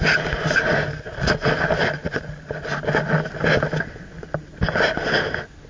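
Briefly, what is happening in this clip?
Camera handling noise.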